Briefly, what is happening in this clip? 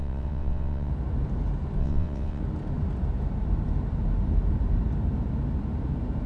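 A car's engine and road noise heard from inside the cabin as it pulls away from a stop and drives on: a steady low rumble.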